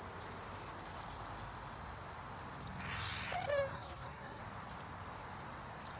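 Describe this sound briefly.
Crickets chirping in short, irregular clusters of high-pitched pulses over a steady high insect trill.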